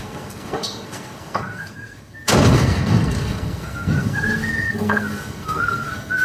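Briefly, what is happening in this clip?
A man whistling a slow tune in short held notes that step up and down.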